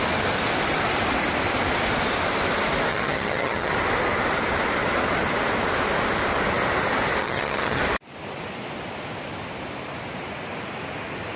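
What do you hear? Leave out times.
Muddy floodwater pouring down a stepped stone embankment, a loud steady rush of water.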